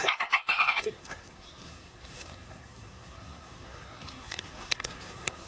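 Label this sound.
bird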